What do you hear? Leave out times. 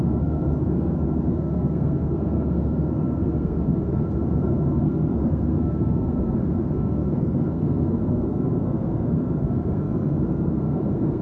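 Cabin noise inside a Boeing 737-700 descending on approach: the steady rush of airflow and its CFM56-7B turbofan engines, with a thin constant tone sounding above it.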